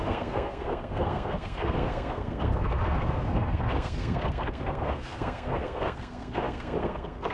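Wind rumbling on a board-mounted camera's microphone, with water splashing and sloshing against a moving stand-up paddle board.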